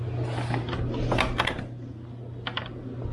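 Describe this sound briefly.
Storm door's latch handle being worked and the door pushed open: a string of light, irregular clicks and knocks. A steady low hum runs underneath.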